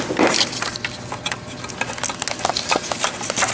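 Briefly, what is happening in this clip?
Wiring harness and plastic connectors being handled: a string of small clicks, taps and rustles as the speaker plug is worked into its socket by feel.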